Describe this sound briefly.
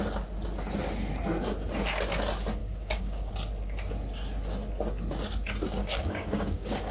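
Pet rats scrabbling and rustling in wood-shaving bedding while a hand strokes them.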